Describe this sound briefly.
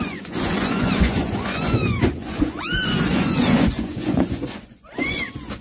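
Kittens mewing over and over in short, high, arching cries.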